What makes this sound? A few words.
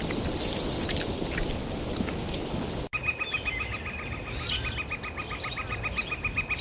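forest ambience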